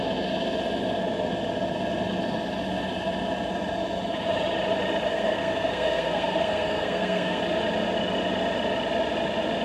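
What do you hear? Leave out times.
A steady engine-like drone with several held tones, heard underwater through a camera housing.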